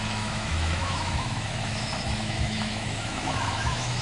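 Car driving slowly, heard from inside the cabin: a low, steady engine hum over road noise.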